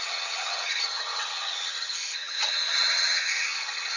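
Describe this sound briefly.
Band saw cutting through a thick walnut block along a curved line.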